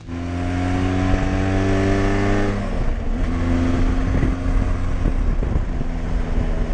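Motorcycle engine pulling under acceleration, its pitch climbing steadily, then dropping at a gear change about two and a half seconds in and running on steadily. Wind rushes on the microphone throughout.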